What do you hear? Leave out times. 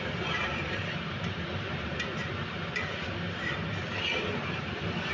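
A few light metal clinks of a steel ladle against an aluminium cooking pot, over a steady background hum.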